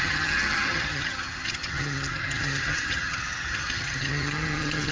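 Snowmobile engine running under way. Its pitch dips about a second in, climbs back, and then holds steady, all over a continuous hiss.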